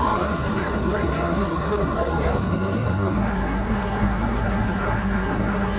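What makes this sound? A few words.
armored vehicle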